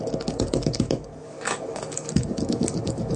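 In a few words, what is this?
hand tools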